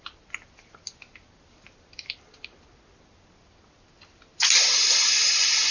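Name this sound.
gas torch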